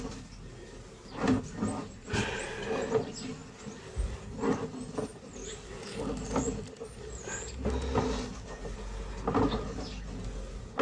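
Drain inspection camera's push-rod cable being pulled back through a sewer pipe: irregular knocks and clunks every second or two, the loudest near the end, with a few faint squeaks in the middle.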